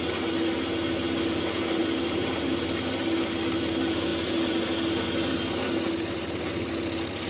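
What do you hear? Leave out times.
Homemade metal lathe running steadily with a steady motor hum and a high whine while a turning tool cuts a large metal workpiece.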